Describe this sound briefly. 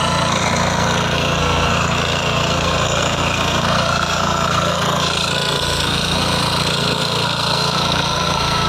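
Shrachi power weeder's single-cylinder engine running steadily under load while its rotary tines churn through the soil, with a pounding beat.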